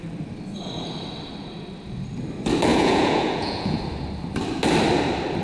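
Squash ball struck hard twice, about two seconds apart, each hit ringing out with a loud echo around the enclosed court.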